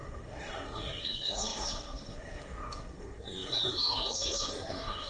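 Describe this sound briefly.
Blue-black grassquit (tiziu) chirping.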